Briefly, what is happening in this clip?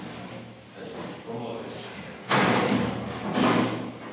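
Several people's voices talking in a large room.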